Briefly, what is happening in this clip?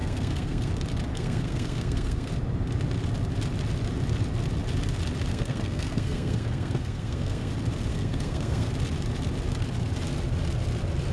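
Noise inside a moving car driving in rain: a steady low rumble from the road and engine, with rain hitting the windshield.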